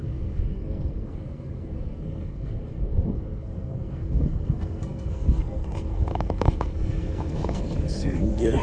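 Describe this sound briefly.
Wind rumbling on the microphone.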